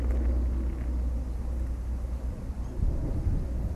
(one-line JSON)
{"title": "birds, flying jet", "date": "2010-06-16 13:37:00", "description": "愛知 豊田 bird jet", "latitude": "35.14", "longitude": "137.15", "altitude": "89", "timezone": "Asia/Tokyo"}